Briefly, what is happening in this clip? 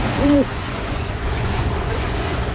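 Wind buffeting the microphone over choppy river water, with small waves lapping steadily.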